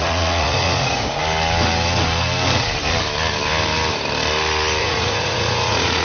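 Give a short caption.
Stihl KM94 two-stroke line trimmer running, its engine revving up and down as it cuts grass.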